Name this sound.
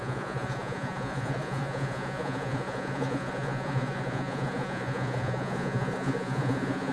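diesel locomotive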